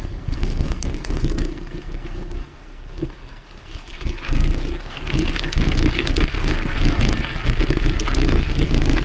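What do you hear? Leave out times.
Mountain bike riding along a dirt trail: tyres crunching and scraping over the dirt with scattered clicks and rattles from the bike, under a heavy low rush of wind on the microphone.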